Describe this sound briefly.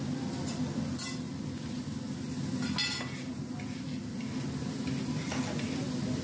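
Food sizzling on a steel teppanyaki griddle while metal spatulas scrape the plate and clink against it.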